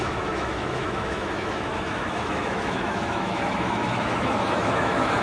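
A 100L vacuum homogenizer mixer running with a steady motor hum made of several steady tones over a noisy background. It grows a little louder about three and a half seconds in, as the machine is being switched over to vacuum.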